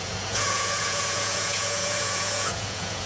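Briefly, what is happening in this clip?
CNC lathe turning a metal shaft in successive passes.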